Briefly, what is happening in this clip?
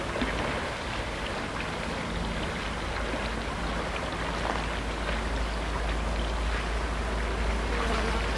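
Steady outdoor ambient noise.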